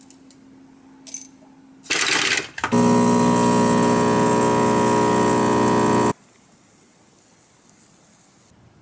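Espresso making: light clinks of a glass jar lid and coffee beans, a brief loud noisy whir about two seconds in, then a loud steady machine hum from the espresso equipment for about three seconds that cuts off abruptly.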